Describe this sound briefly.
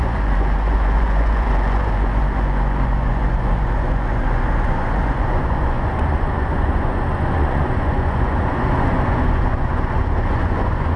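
Single-engine propeller plane heard from inside the cockpit: the engine throttled back, with air rushing past the canopy through a power-off stall and one-turn spin. The engine's note shifts in pitch.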